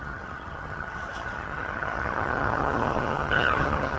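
A car passing on the road beside the bridge, its tyre noise swelling to its loudest a little past halfway and then fading, over a steady background hiss. A brief cluster of clicks and short squeaks comes at the loudest point.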